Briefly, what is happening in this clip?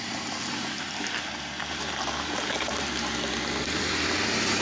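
2019 Mercedes-Benz G-Class crawling up a rocky track, its engine running low and steady and growing louder as it approaches. Its tyres crunch over gravel and loose stones.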